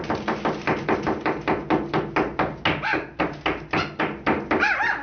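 Young puppies whining, with a few short rising-and-falling squeaky cries, the clearest near the end. Under them runs a steady rapid knocking, about four knocks a second.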